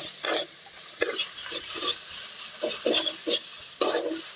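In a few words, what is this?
stir-frying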